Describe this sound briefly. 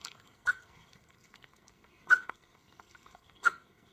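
Muscovy duck and ducklings dabbling and splashing in a shallow puddle: a handful of short, sharp wet sounds.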